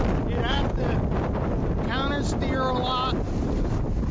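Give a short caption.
Strong wind gusting up to about 50 mph, buffeting the phone's microphone as a loud, steady low rumble.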